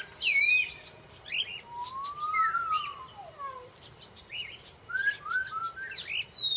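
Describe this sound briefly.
Songbirds chirping and singing: short whistled phrases that glide up and down in pitch, mixed with sharp chips, coming in irregular bursts.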